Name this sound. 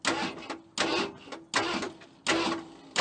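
engine starter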